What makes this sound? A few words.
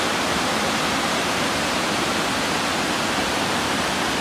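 waterfall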